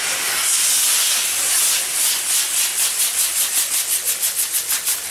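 Ground firework gerbe burning with a loud, steady hiss that about two seconds in starts pulsing about five times a second as it spins; the hiss cuts off abruptly near the end.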